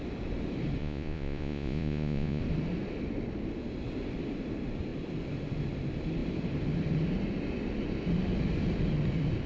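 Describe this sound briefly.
Airflow from a paraglider's flight buffeting the camera's microphone: a loud, low, steady wind rush.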